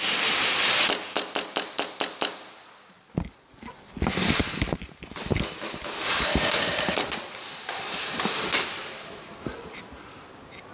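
Airsoft pistol firing indoors: a fast string of about seven sharp shots, roughly five a second, then scattered single shots and knocks mixed with rustling.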